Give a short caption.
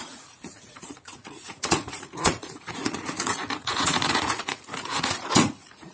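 Cardboard trading-card deck box with a clear plastic window being handled, rustling, scraping and crinkling in the hands, with several sharp clicks and taps.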